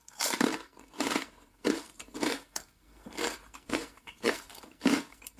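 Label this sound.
chewing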